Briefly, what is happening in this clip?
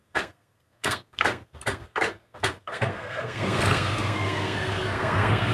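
Eight-wheeler truck engine started from the cab: a few short bursts of cranking and clicks.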